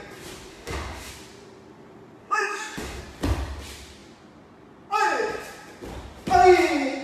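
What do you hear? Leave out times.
Bare feet thudding and stamping on dojo mats.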